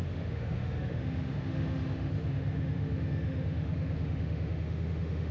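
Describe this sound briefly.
A car driving, its engine running with road noise and the engine note rising and falling with speed.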